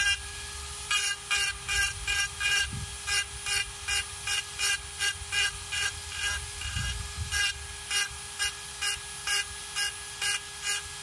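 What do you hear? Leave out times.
Flex-shaft rotary tool running with a steady whine while its carving burr grinds into a gourd shell.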